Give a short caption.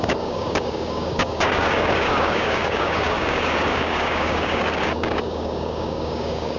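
Cessna 172N in cruise, heard from a camera on its wing: the steady drone of its four-cylinder Lycoming engine and propeller under a rush of slipstream wind.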